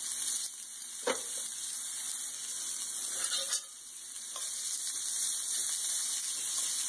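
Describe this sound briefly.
Shredded broccoli slaw sizzling steadily in a hot frying pan as it is stirred and tossed with a fork, with a few sharp clicks of metal against the pan.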